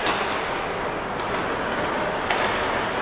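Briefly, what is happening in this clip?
Ice hockey game rink noise: a steady hiss of skating and arena noise.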